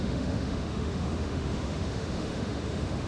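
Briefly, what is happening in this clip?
Steady rushing outdoor noise at an airport.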